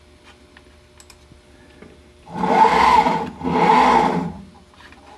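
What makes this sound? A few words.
servo motor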